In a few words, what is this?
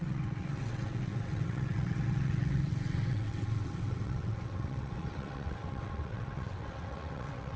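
engine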